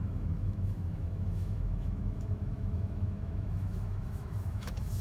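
Car cabin noise while driving along a street: a steady low rumble of engine and tyres, with a short hiss near the end.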